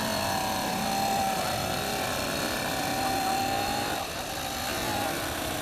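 Lackmond Beast 10-inch wet tile saw's blade cutting through a porcelain tile with water sprayed onto the blade: a steady whine over grinding noise that comes on suddenly at the start and holds through the cut.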